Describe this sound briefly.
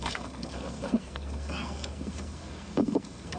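Scattered knocks and scrapes of workers handling a concrete grave-vault lid, which is cracking as it is lifted.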